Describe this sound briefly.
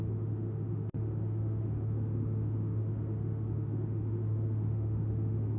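Steady airliner cabin drone in flight: engine and airflow noise with a strong low hum.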